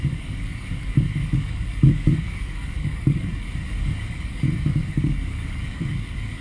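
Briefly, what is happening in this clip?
Powerboat running underway: a steady low engine drone, with irregular gusts of wind buffeting the microphone.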